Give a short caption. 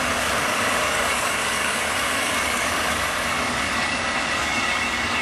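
Diesel locomotive hauling a freight train past at close range.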